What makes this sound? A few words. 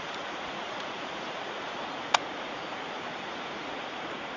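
duck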